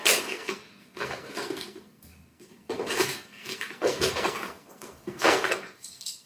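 Household clatter: a series of separate knocks, clicks and rattles of small hard objects being handled and set down, with short quiet gaps between them.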